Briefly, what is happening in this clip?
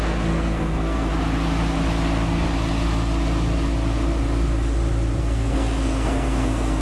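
Fishing boat's engine running at a steady pitch, with wind on the microphone and water rushing past the hull.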